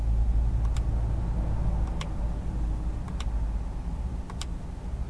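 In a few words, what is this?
car button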